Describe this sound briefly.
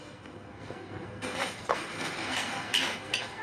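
A scatter of sharp knocks and clatters over a steady rushing background noise.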